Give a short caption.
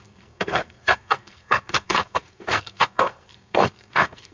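A spatula scraping and knocking against a frying pan while stirring minced chicken filling with grated cheese.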